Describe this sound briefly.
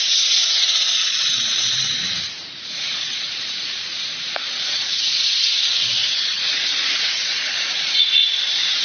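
Steady hiss of a waterfall in flood spate, with heavy water pouring and crashing onto rock, swollen by torrential rain.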